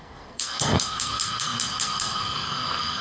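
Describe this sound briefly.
Gas stove burner being lit.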